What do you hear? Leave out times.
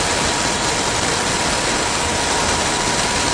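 Indian mixer grinder with a stainless-steel jar running at full speed, dry-grinding roasted ingredients.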